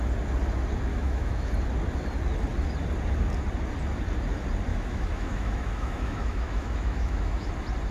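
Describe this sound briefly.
Steady outdoor background noise: a constant low rumble with an even hiss over it and no distinct events.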